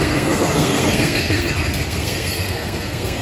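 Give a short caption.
Double-stack intermodal container cars rolling past close by: a steady, continuous rumble of steel wheels on rail, with a faint high wheel squeal running over it.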